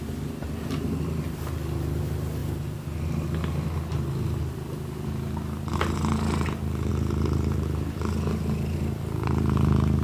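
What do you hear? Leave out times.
A kitten purring steadily, with soft licking sounds now and then as it washes its paw.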